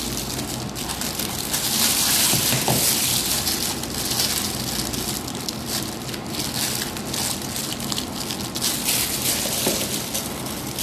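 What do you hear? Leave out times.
Thin disposable plastic gloves crinkling while food is handled on a plastic cutting board, over a steady background hiss, with a few short, sharp knocks.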